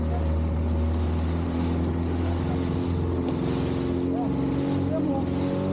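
Outboard motor driving a small open boat at speed, running steadily and rising a little in pitch partway through as the boat picks up speed, with water rushing past the hull.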